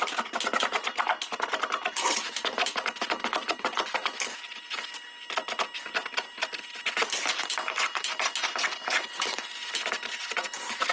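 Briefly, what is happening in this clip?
Felt-tip marker scratching and squeaking across pressed paper in quick, repeated back-and-forth strokes as lines are drawn.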